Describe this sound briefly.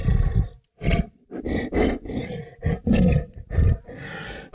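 Tiger roaring and growling.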